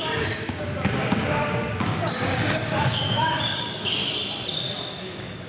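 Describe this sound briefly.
Pickup-style basketball game in a gym: a ball being dribbled on a hardwood floor, with players shouting and calling to one another in the echoing hall.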